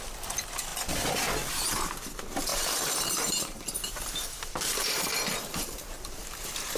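Broken glass shards clinking and grating inside the frame of a large wall clock as it is lifted and tilted, in repeated loud clusters of sharp clinks.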